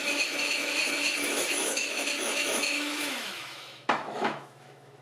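Electric hand mixer whipping egg whites with a steady motor whine. About three seconds in it is switched off, and its pitch falls as it spins down. Two sharp knocks follow about a second later.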